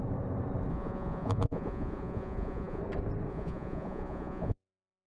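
Car driving at highway speed, heard from inside the cabin: steady engine and road noise. It breaks off for a moment about one and a half seconds in, then cuts to silence about a second before the end.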